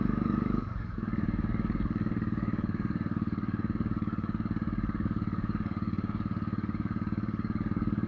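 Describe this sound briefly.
Motorcycle engine running steadily under load on a climb.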